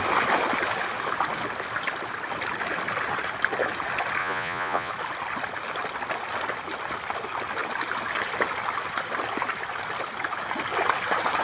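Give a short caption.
A dense school of small fish thrashing and splashing in shallow water, a continuous churning patter of many small splashes.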